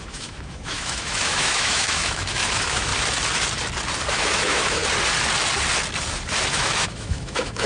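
Sheet of wrapping paper rustling and crinkling as it is folded by hand around a hat, swelling and fading over several seconds, followed by a few light clicks near the end.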